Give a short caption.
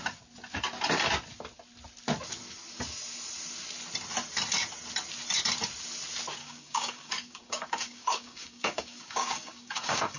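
Dishes and cutlery clattering and clinking as they are handled in a kitchen, in irregular knocks throughout.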